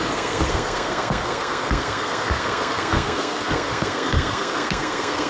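A stream running over stones, a steady rushing, with footsteps thudding along the path about every half second.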